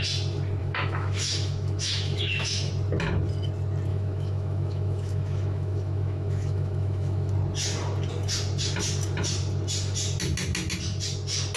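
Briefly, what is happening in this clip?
A metal spoon scraping and clinking against a metal cooking pot while spices are stirred into the raw ingredients.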